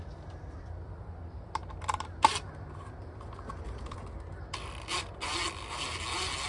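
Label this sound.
cordless drill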